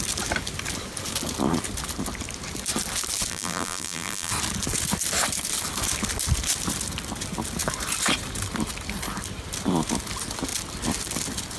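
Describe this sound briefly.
Small dogs eating dry kibble from steel bowls: scattered quiet crunching and clicking as they chew and nose the food.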